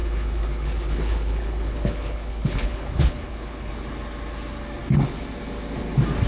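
Footsteps and a few scattered knocks on a bare floor in an empty, stripped room, the sharpest knock a little past the middle, over a low steady hum.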